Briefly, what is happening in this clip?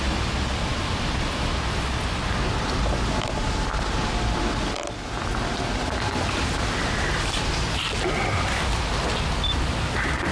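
Steady outdoor background hiss with camera handling noise: a few sharp clicks.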